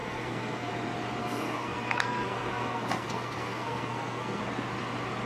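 Steady blowing of a hot air rework station's fan, used to desolder a metal shield frame from an iPhone 6 logic board. Two faint clicks sound about halfway through.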